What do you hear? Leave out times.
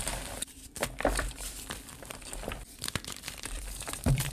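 Blocks of dyed gym chalk crushed and crumbled between the fingers: crisp crunching and crackling, coming in irregular spells with brief pauses between squeezes.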